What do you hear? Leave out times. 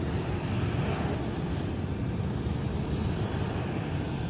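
Airbus A330-941's Rolls-Royce Trent 7000 jet engines running loud and steady as the airliner rolls along the runway.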